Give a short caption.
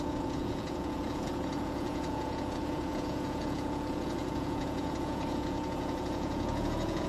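John Deere 5075E tractor's three-cylinder diesel engine running steadily under load, pulling a two-bottom mouldboard plough through the soil.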